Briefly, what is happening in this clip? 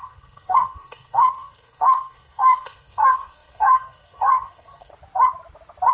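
White-breasted waterhen calling.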